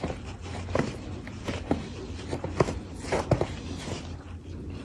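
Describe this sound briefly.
Footsteps crunching in snow, irregular steps with a short crunch each, over a steady low hum.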